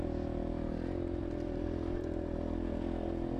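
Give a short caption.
Motorhead Sports 250 cc dirt bike engine running steadily at cruising revs while riding.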